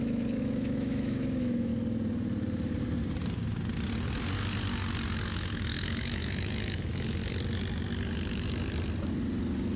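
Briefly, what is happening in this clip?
Kawasaki KFX 700 V-Force quad's V-twin engine heard from on board while riding, its revs and pitch rising and falling as it moves through mud.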